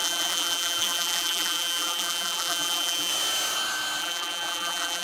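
Handheld hair dryer running steadily, an airy hiss with a motor whine, blown close onto a vinyl trim strip to heat and soften it for bending. The whine shifts slightly about four seconds in.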